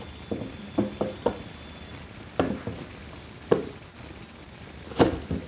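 Cardboard toy-car box being handled and set down on a carpet: scattered light taps, scrapes and knocks, the sharpest about two and a half, three and a half and five seconds in.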